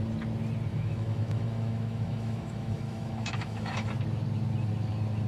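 A steady low motor hum, with a few short clicks about three to three and a half seconds in.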